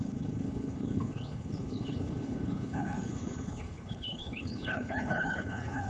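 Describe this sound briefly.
Outdoor birdsong.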